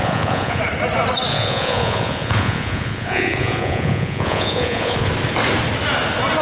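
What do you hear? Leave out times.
Indoor basketball game: players' voices and a basketball bouncing echo in a large gym.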